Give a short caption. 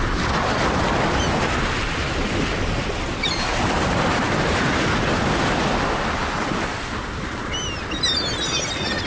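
Wind buffeting the microphone over choppy open water, with waves lapping.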